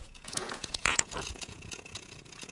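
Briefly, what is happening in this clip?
Irregular clicks, knocks and short buzzes from a Canon EF 50mm f/1.8 lens's autofocus motor working through a Viltrox EF-M2 adapter on a Panasonic camera, mixed with handling of the camera, close on its microphone. The owner finds this lens's focusing noise too loud to shoot video with.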